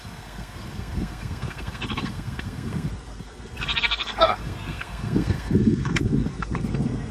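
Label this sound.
train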